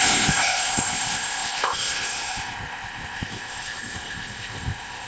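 Motor and propeller of a BMI Arrow 1500 RC motor-glider running at steady power as it climbs away: a high, even whine that fades over the first few seconds, then stays faint and steady.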